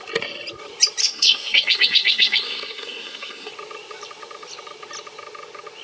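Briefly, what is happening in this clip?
Little friarbird calling.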